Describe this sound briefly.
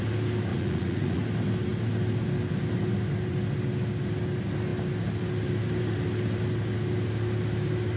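Steady cabin noise of a Boeing 767-300ER taxiing, heard from inside the cabin: engines and air systems making an even hum with a low drone and a steady held tone above it.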